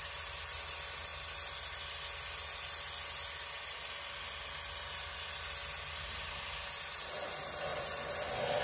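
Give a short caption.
Airbrush spraying gunmetal silver base coat in a steady hiss.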